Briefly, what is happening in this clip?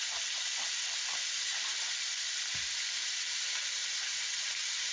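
Diced raw chicken frying in coconut oil in a stainless steel pan, sizzling steadily.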